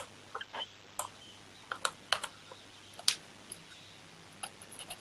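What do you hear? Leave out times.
Small metal hand tools clicking and tapping on a hard surface during a vape coil build: scattered single clicks.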